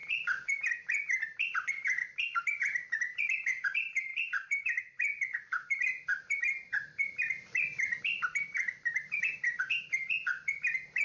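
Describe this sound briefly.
Yellow-vented bulbul (trucukan) singing a long goklikan, a fast, unbroken string of short chattering notes.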